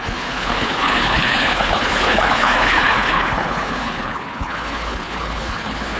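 Prototype Ram heavy-duty pickup truck driving past, its engine and tyre noise rising to a peak about two and a half seconds in and then fading.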